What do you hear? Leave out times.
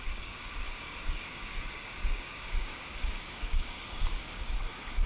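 Footsteps in beach sand picked up through a body-worn camera.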